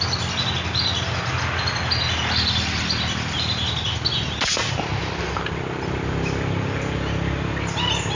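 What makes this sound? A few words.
air gun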